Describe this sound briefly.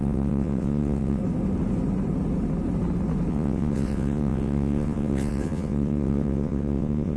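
Jet airliner engines at takeoff thrust as heard inside the cabin: a loud, steady, deep roar through the takeoff roll and liftoff.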